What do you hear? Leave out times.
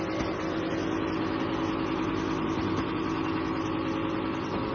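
Old Toyota Hilux on oversized mud tyres, climbing in third gear, its engine held at a steady, unchanging pitch.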